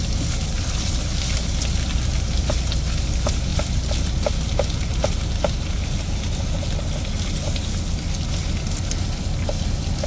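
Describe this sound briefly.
Ground pork, chorizo and chicken sizzling steadily in an electric skillet while a plastic meat chopper stirs and chops through it, knocking against the pan with scattered sharp clicks. A steady low hum runs underneath.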